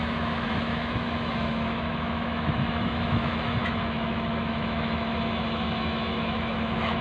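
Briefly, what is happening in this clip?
Hyundai wheeled excavator's diesel engine running steadily under hydraulic load while it digs and swings.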